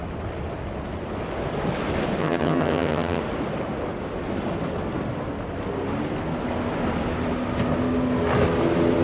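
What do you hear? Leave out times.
Single outboard motors running at speed on small boats, with spray and water hissing against the hulls and wind on the microphone.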